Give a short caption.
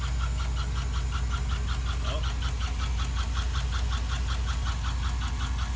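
A 2007 Chevy Silverado's 4.8 L Vortec V8 idling, heard close up from the open engine bay, with a steady low drone and a fast, even tick that keeps pace with the rpm. The owner takes the tick for a valve-train fault and suspects a bad lifter.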